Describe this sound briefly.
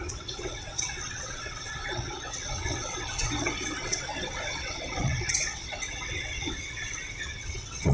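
Rain and tyre noise on a wet highway heard from inside a moving car's cabin, a steady watery rumble.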